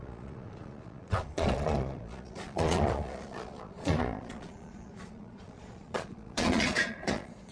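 Sheet-metal front panel of a Maytag Bravos XL dryer being lifted off the cabinet and set down: a series of metal clunks, rattles and scrapes, the loudest knocks near the end.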